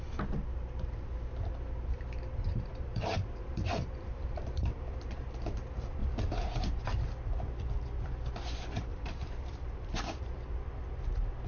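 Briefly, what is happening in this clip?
Hands handling trading-card packs and a shrink-wrapped Bowman Sapphire card box: a string of irregular rustles, scrapes and crinkles of plastic and card.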